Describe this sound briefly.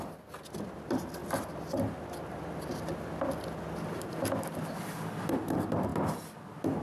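Hammer driving 6-penny galvanized finish nails into pine boards.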